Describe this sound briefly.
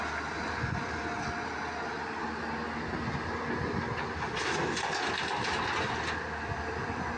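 Hyundai crawler excavator's diesel engine running steadily under work.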